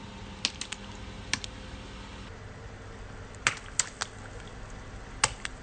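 Small water balloons bursting under a slowly rolling car tyre on concrete: a series of sharp pops and snaps, a few about a second in and more later on, over a steady low background noise.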